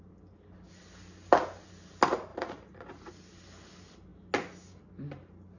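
Spoon and bowl clinking in a series of five or six short sharp knocks, the loudest about a second in, over a faint steady hum.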